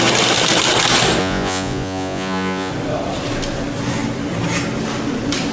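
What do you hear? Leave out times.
Domestic straight-stitch sewing machine stitching thin fabric, running in two bursts.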